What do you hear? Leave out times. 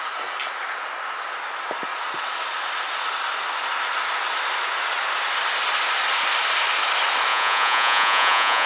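LNER Thompson B1 steam locomotive 61306 'Mayflower' and its train approaching, a steady rushing noise that grows louder throughout.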